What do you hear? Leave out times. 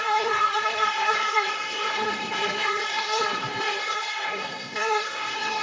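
WDG-3A diesel locomotive sounding its horn while accelerating a passenger express, over the rumble and clatter of the train.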